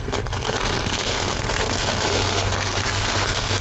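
Clear plastic packaging crinkling and crackling continuously as small bags of diamond painting drills are handled and pushed back into their plastic sleeve.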